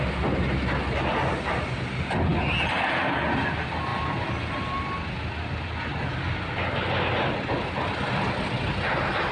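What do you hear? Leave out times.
Loaded cargo trucks' diesel engines running as the trucks drive up a ferry's steel loading ramp, with a low rumble and several loud clanks as they cross the steel ramp plates.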